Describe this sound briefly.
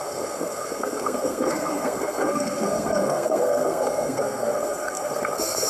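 Scuba breathing heard underwater through a regulator.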